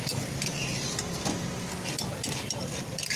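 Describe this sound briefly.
Street-stall cooking clatter: frequent sharp clinks of metal utensils against pans over a steady low rumble.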